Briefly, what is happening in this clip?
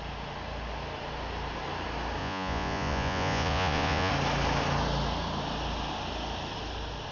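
Pressure washer running steadily with the hiss of its water stream during the rinse.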